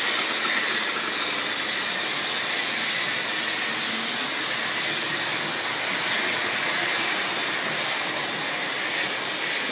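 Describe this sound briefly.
Model railway train running along the track, with a steady whirr of the small electric motor and the rattle of the wagons' wheels on the rails.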